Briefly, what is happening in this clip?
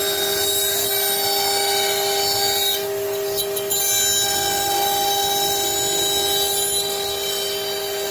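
CNC router carving wood.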